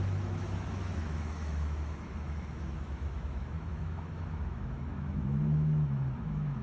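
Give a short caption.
Street traffic: a steady low hum of car engines.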